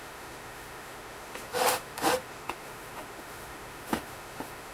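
Trowel and gloved hands digging in a pot of potting soil: two short scrapes close together about two seconds in, then a faint tap about four seconds in.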